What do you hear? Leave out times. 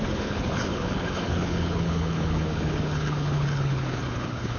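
Onboard sound of a Reynard F391 single-seater's Peugeot Mi16 four-cylinder engine coming off the throttle, its note falling as the car slows from about 150 km/h, under heavy wind and road noise.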